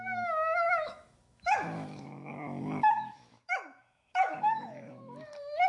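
Two German Shepherds play-fighting, trading growls and drawn-out whines and yowls that rise and fall in pitch. There are several calls in a row, with short pauses between them.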